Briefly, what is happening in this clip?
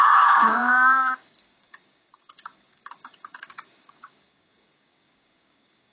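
Grasshopper mouse howling.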